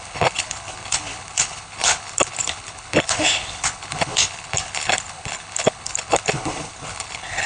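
Very sticky slime being squeezed and pulled apart by hand, giving off about a dozen irregular sharp clicks and pops, loudest between about one and a half and four and a half seconds in.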